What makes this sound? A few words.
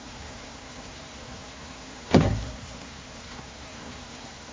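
rain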